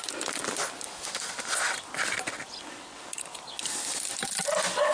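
Screw cap of a plastic bottle being twisted off by hand: a run of small crackling clicks in the first couple of seconds, then quieter handling of the open bottle.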